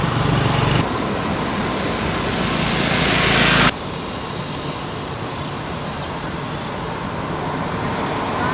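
A vehicle approaching on the road, its noise growing steadily louder and then cutting off abruptly about four seconds in. After that comes a quieter, steady outdoor hiss.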